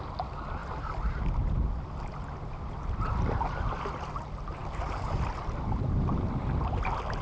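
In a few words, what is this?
wind and waves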